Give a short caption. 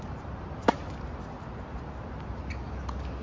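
Tennis rally on a hard court.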